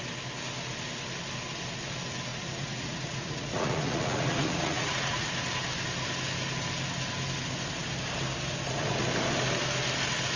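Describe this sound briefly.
Coconut husk chipping machine, driven by a 5 hp electric motor, running steadily while cutting husk into small chips, a constant motor hum under the noise of the cutting.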